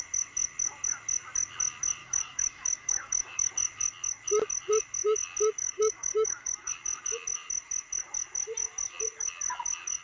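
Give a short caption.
Crickets and frogs calling together: a fast, even, high cricket chirping runs under scattered frog calls.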